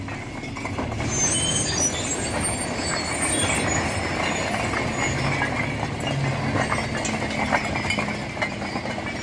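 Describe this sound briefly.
Dump truck's diesel engine running and rising and falling in pitch as the hydraulic hoist tips the bed, with a load of fired bricks sliding off and clattering onto the pile.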